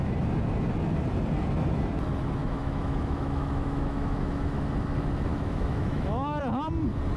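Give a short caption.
Wind rushing over the rider's microphone at highway speed.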